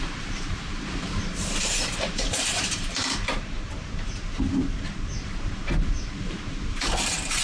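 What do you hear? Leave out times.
Scattered clicks, taps and brief scrapes of hand work on a van's side-window trim, with a small hand tool, at irregular intervals.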